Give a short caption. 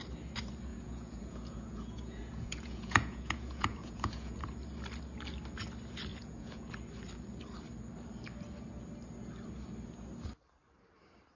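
A fork clinking and scraping against a glass bowl while pasta salad is stirred: scattered sharp clicks over a steady high-pitched background drone.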